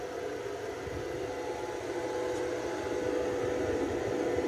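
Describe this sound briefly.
Steady electrical hum and fan whir from a running off-grid solar inverter, with a few constant tones over a rushing noise.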